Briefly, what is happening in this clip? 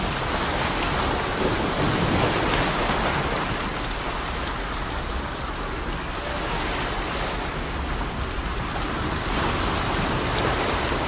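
Surf breaking and washing up a sandy beach, with wind rumbling on the microphone.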